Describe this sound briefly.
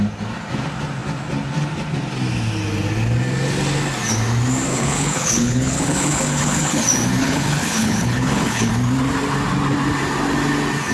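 Custom semi-truck's diesel engine revving hard again and again during a burnout, its pitch rising and falling, with the spinning rear tyres squealing in a high note that dips and returns.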